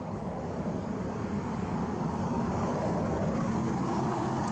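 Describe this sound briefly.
A vehicle passing by.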